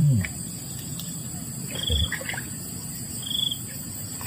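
Steady high-pitched drone of crickets and other insects, with two short high trills about two and three and a half seconds in and a dull low thump about two seconds in.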